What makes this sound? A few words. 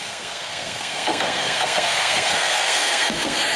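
tram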